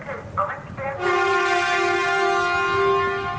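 A train horn sounds one long, steady note starting about a second in, after a few brief voice-like calls.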